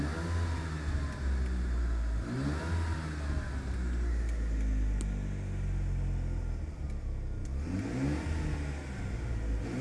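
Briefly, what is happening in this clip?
Mazda RX-7 rotary engine idling steadily.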